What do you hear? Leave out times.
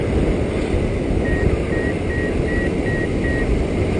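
Airflow buffeting the microphone of a camera on a flying paraglider, a steady low rush, with a few runs of short high beeps from the pilot's variometer.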